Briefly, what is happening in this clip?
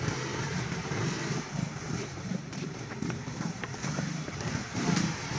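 Small motor scooter engines running at low speed, moving off over planks and a dirt path.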